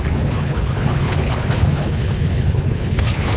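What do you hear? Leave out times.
Steady low rumble of wind buffeting the microphone over small sea waves washing in the shallows.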